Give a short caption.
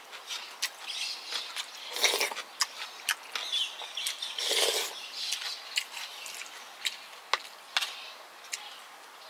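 Close-miked eating sounds of kimchi stew and rice: many small wet clicks of chewing and lip smacking, with several louder, short, noisy bursts spread through.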